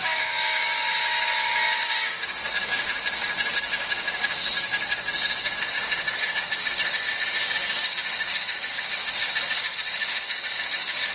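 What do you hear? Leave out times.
Atlas N-scale ALCO S-2 model locomotive's factory DCC sound decoder playing a diesel switcher's engine sound through its small speaker, a steady, tinny hiss with a thin high tone.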